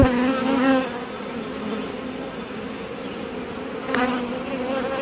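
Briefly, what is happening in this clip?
Honeybees buzzing around an open hive.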